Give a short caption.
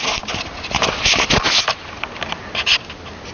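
Handling noise from a camera being picked up and moved.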